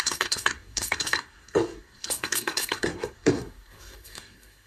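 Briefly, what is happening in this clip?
Close scratching and handling sounds: a short scrape early on.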